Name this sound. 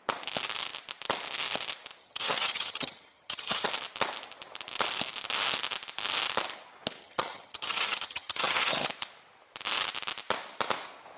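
firework cake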